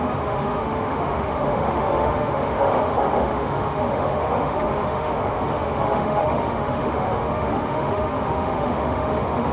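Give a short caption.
Running sound of a Yokohama Municipal Subway 3000A subway car with Mitsubishi GTO-VVVF drive, heard on board in the tunnel: a steady rumble of wheels on rail with several held tones from the drive.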